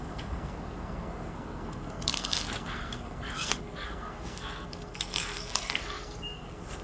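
Steady outdoor background with a bird calling, a quick run of short rise-and-fall notes from about one and a half to five and a half seconds in, and a brief thin chirp near the end.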